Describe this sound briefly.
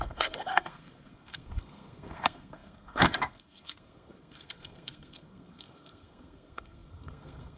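Aluminium poles of a folding camping chair clicking and clattering as the frame is unfolded and fitted together, in scattered sharp knocks.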